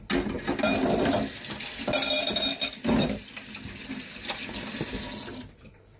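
Ground-meat patties frying in oil in a lidded pan: a steady sizzle with louder crackling spurts, cutting off abruptly near the end.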